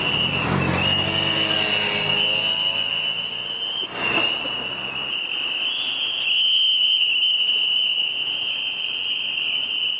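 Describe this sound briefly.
A steady high-pitched whistling tone over the noise of road traffic.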